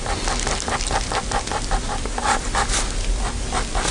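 Fine-tip ink pen scratching on sketchbook paper in a rapid series of short strokes, drawing line after line; faint.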